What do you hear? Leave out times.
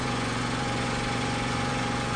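Small backhoe loader's engine running steadily while its hydraulics work the stabilizer legs and backhoe boom.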